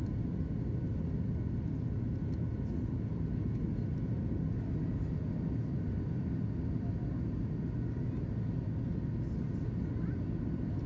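Cabin noise of a Boeing 737 MAX 8 climbing after take-off: a loud, steady, deep rumble of its CFM LEAP-1B engines and the airflow, heard from inside the cabin, with faint steady tones above it.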